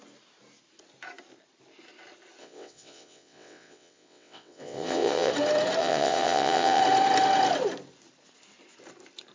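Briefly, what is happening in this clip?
Janome 725s electric sewing machine stitching a knit cuff seam in three short runs.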